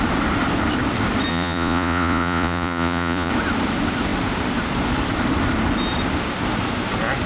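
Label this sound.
wind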